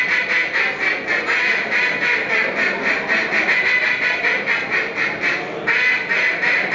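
Handheld duck call blown in a calling-contest routine: a fast run of quacks, about five a second, with a short break about five and a half seconds in, stopping shortly before the end.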